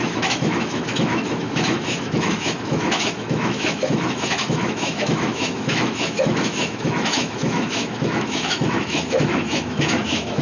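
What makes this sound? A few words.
diesel engine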